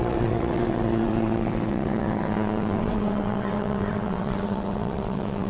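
Engine drone of a passing propeller airplane, a steady hum whose pitch falls slowly throughout, over a constant hiss.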